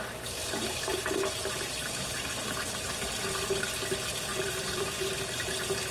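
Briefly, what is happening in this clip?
Kitchen tap running steadily into a stainless steel sink.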